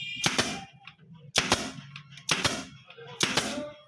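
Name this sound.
staple gun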